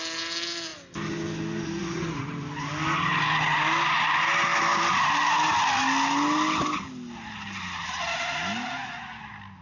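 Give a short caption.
Drift cars, BMW E30 3 Series among them, sliding through a track: engines revving hard and dropping back in quick swells, with long stretches of tyre squeal from the sliding rear wheels. The sound cuts abruptly a few times from one pass to the next.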